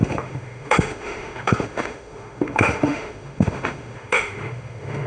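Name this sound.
dough kneading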